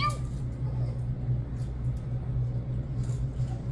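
A kitten gives one short rising mew at the very start, over a steady low hum in the room; after it there are only a few faint soft taps and rustles.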